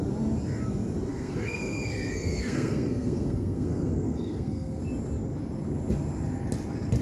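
Steady low outdoor rumble, with a brief high whistled call about two seconds in that rises and falls. Two sharp thuds near the end sound like a football being kicked.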